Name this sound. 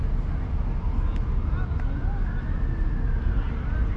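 voices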